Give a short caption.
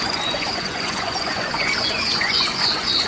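A shallow river running over rocks.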